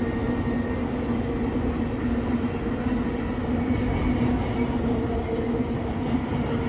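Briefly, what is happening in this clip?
Empty ore hopper wagons of a long freight train rolling past on steel wheels and rails: a steady, unbroken rolling rumble with a constant low hum running through it.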